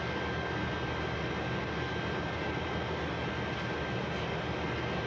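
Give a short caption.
Steady machine noise: a constant drone with a thin high whine running through it, unchanged throughout.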